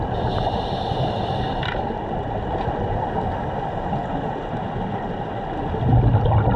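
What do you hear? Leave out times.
Scuba diving underwater.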